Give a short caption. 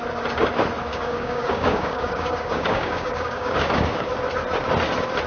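Moha 41 electric railcar running along the line, heard from inside the front of the car: wheels click over rail joints at irregular intervals over a steady running rumble. A steady motor-and-gear whine climbs slowly in pitch as the car gathers speed.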